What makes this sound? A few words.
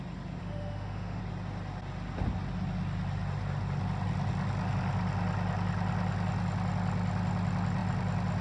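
diesel engine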